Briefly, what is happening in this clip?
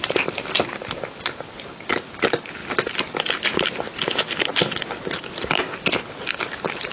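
A person chewing raw cucumber.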